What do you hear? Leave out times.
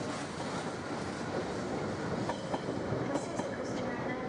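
Class 66 diesel freight locomotive, its EMD two-stroke V12 engine running, passing slowly at close range and drawing a train of empty container flat wagons. The wagon wheels squeal in long wavering tones over the steady rolling rumble.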